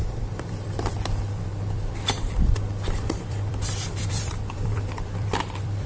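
Cardboard packaging being handled: scattered taps, clicks and short scrapes, with a longer scraping slide about three and a half seconds in as a white inner box is drawn out of its yellow cardboard sleeve. A steady low hum runs underneath.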